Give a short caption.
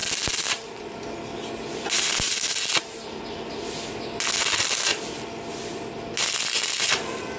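Stick (arc) welding on thin-walled square steel tube.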